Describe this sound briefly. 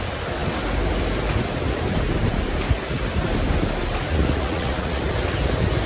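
Steady wind noise buffeting a handheld phone's microphone, a rushing hiss with a heavier low rumble.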